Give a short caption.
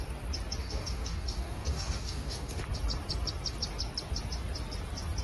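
Outdoor bird calls.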